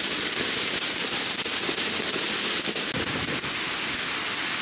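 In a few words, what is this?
wood fire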